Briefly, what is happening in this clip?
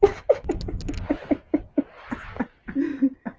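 A young woman laughing in short, choppy bursts with breathy vocal sounds, loud in places.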